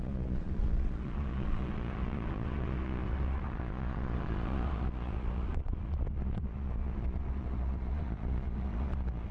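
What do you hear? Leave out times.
Ford Mustang GT's 5.0 V8 running at moderate throttle, heard from inside the cabin over steady road noise.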